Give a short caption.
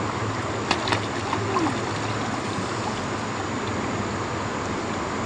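Steady rush of running water.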